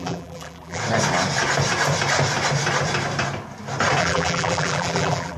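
A pot of popcorn shaken on the stovetop in two bouts, the first about two and a half seconds long and the second about a second and a half.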